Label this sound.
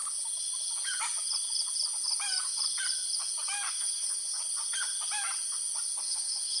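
junglefowl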